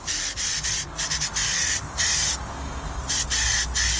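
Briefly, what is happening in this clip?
Gravity-feed compressed-air spray gun hissing in short stop-start bursts as the trigger is pulled and released, spraying paint onto a van's body panels.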